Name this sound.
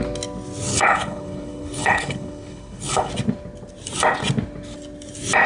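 knife chopping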